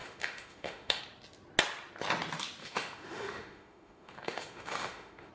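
Foil trading-card pack wrapper crinkling and crackling in the hands, with several sharp crackles, the sharpest a little under two seconds in.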